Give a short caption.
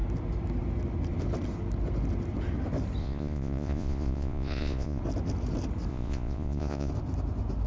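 Pen scratching on paper while writing in a planner, as a run of small scratchy ticks over a steady low rumble.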